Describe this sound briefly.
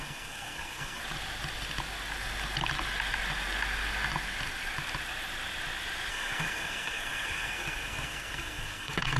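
Muffled wind and road noise heard through a bicycle-mounted GoPro while riding.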